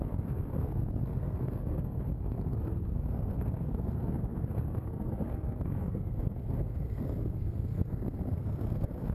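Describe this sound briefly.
Wind rushing over a camera microphone on a moving motorcycle: a steady, loud low rumble, with the motorcycle running and road noise beneath it.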